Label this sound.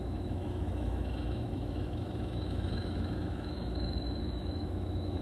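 cat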